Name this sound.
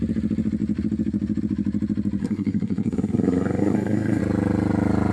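motorcycle engine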